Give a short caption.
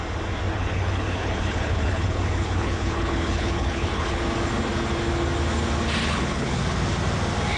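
Union Pacific diesel locomotive passing close by.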